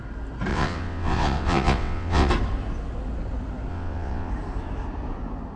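A passing vehicle with a steady low rumble and, in the first half, a quick run of loud clatters.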